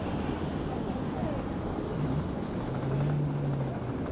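Wind buffeting the microphone over breaking surf, with a steady low engine hum for about two seconds in the second half.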